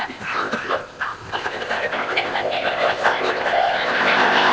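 Studio audience laughter, starting as scattered laughs and swelling into a dense, louder wave of laughing toward the end.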